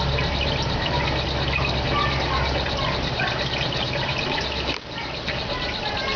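Aquarium water trickling and dripping over a low hum. The hum drops out with a sharp click just before five seconds in.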